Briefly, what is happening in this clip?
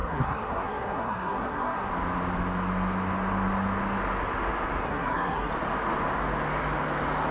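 Distant city road traffic: a steady hum and wash of cars passing on a road below.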